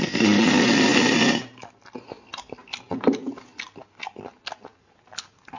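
A loud slurp lasting about a second and a half as marrow is sucked out of a braised beef bone, followed by chewing with scattered wet mouth clicks.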